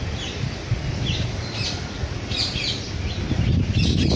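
Birds chirping in a tree: many short, high, falling chirps, thickening near the end, over a low rumble that swells in the last moment.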